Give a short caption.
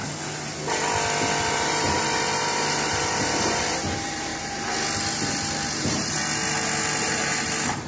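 Tea bag packing machine running.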